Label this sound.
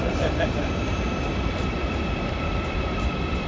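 train horn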